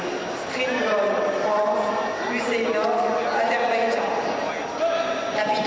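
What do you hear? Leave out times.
Men's voices talking almost without a break, nearby spectators or the hall around them.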